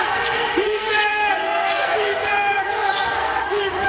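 Basketball game sound on a hardwood court: sneakers squeaking in short, scattered chirps and the ball bouncing, over steady arena background noise.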